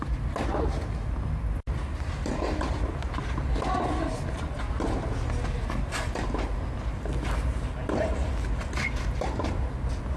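Tennis rally on a clay court: a ball struck back and forth by rackets, with sharp hits and bounces every second or so, and the players' footsteps scuffing on the clay.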